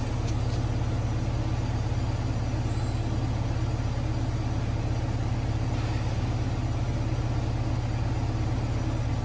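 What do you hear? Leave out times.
2013 Nissan Altima's 2.5-litre four-cylinder engine idling steadily, heard at the exhaust tailpipes as an even low hum.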